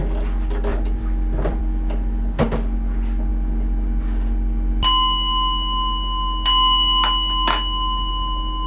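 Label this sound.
bowl bell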